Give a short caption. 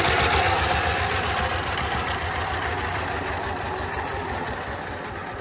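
Single-cylinder diesel engine of a three-wheeled công nông dump truck running steadily under way, a fast even chug of firing pulses.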